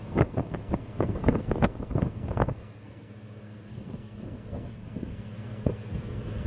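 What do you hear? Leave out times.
Exhaust fan running, heard at its outside wall vent hood: a steady low hum with a rush of moving air.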